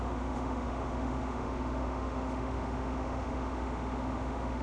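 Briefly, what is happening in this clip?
Steady mechanical hum with a constant low tone, even and unchanging throughout.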